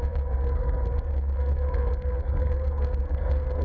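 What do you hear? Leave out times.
Wind rumbling steadily over a helmet- or bike-mounted action-camera microphone while cycling, with road noise, a steady hum and scattered ticks.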